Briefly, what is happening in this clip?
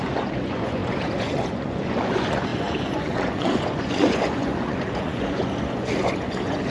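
Small river waves lapping steadily at a sandy shore, with wind on the microphone.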